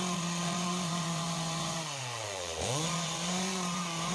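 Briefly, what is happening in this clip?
STIHL MS 460 two-stroke chainsaw cutting into the trunk of a jackfruit tree at full throttle.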